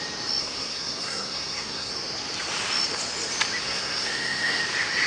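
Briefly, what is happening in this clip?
Steady high-pitched drone of insects.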